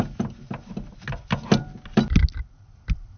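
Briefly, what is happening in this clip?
Handling noise under a pickup truck's dash.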